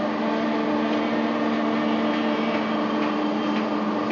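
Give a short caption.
Gondola ropeway station's drive machinery running, a steady mechanical hum as the bullwheel turns and the cabins come round.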